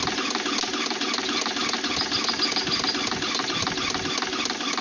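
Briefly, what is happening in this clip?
Small Lynx steam engine running steadily on steam from a wood-fired monotube boiler, driving a generator, with a rapid, even beat.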